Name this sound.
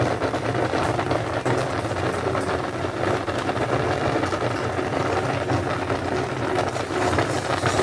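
boiling soup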